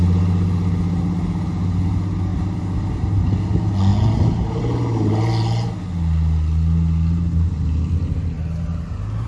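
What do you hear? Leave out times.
Off-road 4x4 engine running and revving as it works through a muddy creek crossing; the engine note swells and eases a few times.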